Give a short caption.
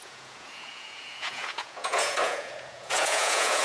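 Folding wire dog crate being handled: a sharp click, light rattling of the wire panels.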